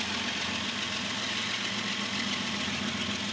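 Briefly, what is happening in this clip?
Loaded coal train of hopper cars rolling past on the rails.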